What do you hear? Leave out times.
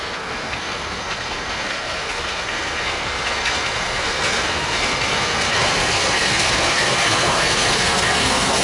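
Amtrak passenger train with stainless-steel Amfleet coaches passing close by at speed: a steady rush and clatter of wheels on the rails.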